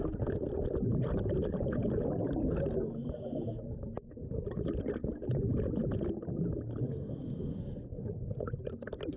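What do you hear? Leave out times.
Scuba diving heard underwater: a steady bubbling, gurgling rumble of exhaled bubbles from the regulator.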